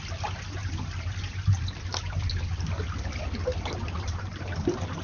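Water trickling and lapping against shore rocks over a steady low rumble, with a few faint ticks and one soft bump a little under two seconds in.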